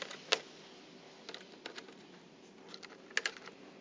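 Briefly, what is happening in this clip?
Scattered light plastic clicks and taps of small push-pin trim clips being handled and pressed into a car's plastic radiator support cover.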